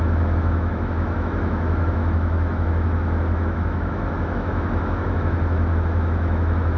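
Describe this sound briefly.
Steady low drone of a vehicle running, its deep hum holding even with no clear change.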